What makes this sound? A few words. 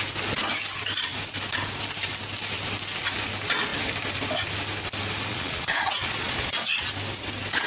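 spatula and pan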